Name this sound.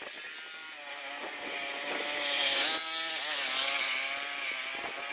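lawn mower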